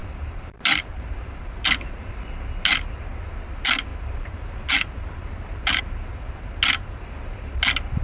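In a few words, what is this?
tick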